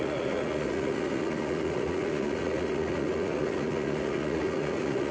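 Forge running with a loud, steady roar while it heats a thick steel plate.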